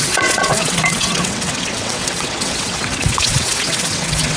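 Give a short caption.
Wood campfire crackling and hissing, with rain falling.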